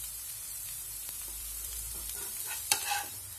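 Wheat dosa sizzling softly on a hot tawa. About two and a half seconds in, a metal spatula scrapes once against the pan as it is worked under the dosa's edge to lift it.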